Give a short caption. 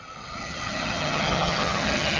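Two-car FPS Plus 227M bi-mode multiple unit passing at speed.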